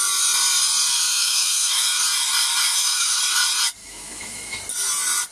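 Steady rasping scrape of a tool working a piece, stopping about four seconds in, followed by a shorter scrape near the end.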